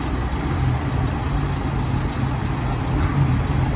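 Low, steady diesel engine rumble of an approaching Class 170 Turbostar diesel multiple unit, growing slightly louder.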